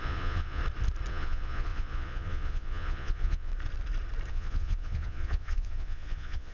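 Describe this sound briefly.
Mountain bike riding fast down a rough dirt trail: steady wind rumble on the bike-mounted camera's microphone.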